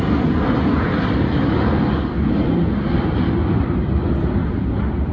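Narrow-body jet airliner climbing out after takeoff, its engines a loud, steady rumbling roar. The higher part of the roar thins a little toward the end as the jet draws away.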